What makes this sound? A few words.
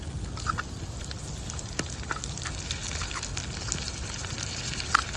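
campfire cooking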